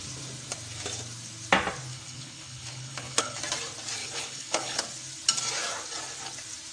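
Ginger-garlic paste and browned onions sizzling in hot oil in a metal karahi while a metal spatula stirs and scrapes them, frying off the paste's raw taste. A few sharp clinks of the spatula against the pan, the loudest about one and a half seconds in.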